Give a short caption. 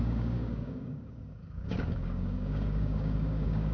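JCB backhoe loader's diesel engine working under load as the front bucket pushes soil, revving up and easing off several times. A few sharp knocks come through.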